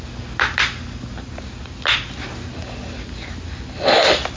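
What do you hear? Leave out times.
Scattered sharp clicks and taps from hands handling and fidgeting close to the phone's microphone, about a dozen in all.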